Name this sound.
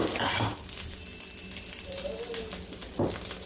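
frying food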